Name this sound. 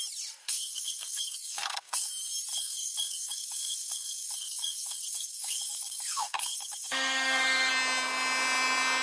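electric planer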